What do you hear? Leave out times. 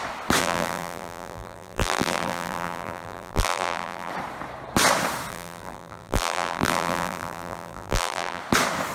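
A Cutting Edge 'Infamy' 200-gram 16-shot glitter cake firing.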